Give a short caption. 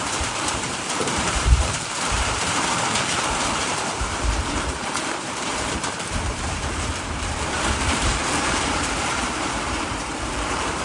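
Heavy monsoon rain pouring down with gusting wind: a steady hiss of rain.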